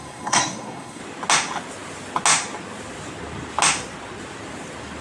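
Four sharp clicks about a second apart, each with a faint tick just before it: a small knife cutting garlic cloves down onto a small hard plate.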